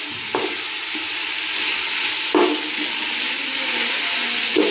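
Sliced onions with green chillies and whole spices sizzling in hot oil in a metal pot while being stirred with a wooden spatula. The spatula knocks against the pot three times, loudest about halfway through.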